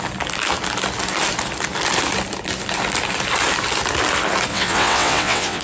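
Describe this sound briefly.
A shirt order's packaging being opened by hand: a steady run of crinkling and rustling.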